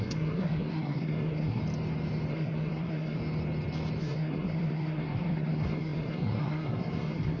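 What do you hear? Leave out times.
Steady low hum of an idling car, heard from inside its cabin.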